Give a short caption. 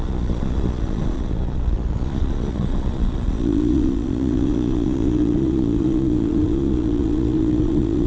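Mondial RX3i Evo's single-cylinder engine cruising at highway speed under heavy wind rush on the microphone.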